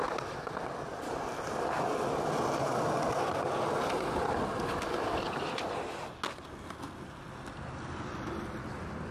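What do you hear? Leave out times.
Skateboard wheels rolling over rough asphalt.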